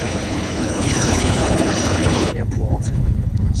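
Airport apron noise: a steady jet-engine hiss with a thin high whine. About two and a half seconds in, it cuts off abruptly and gives way to the low rumble of a car cabin on the move.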